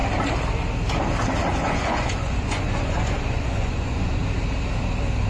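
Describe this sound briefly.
Kobelco hydraulic excavator's diesel engine running steadily under load as its grab attachment clamps and lifts a load of broken concrete debris.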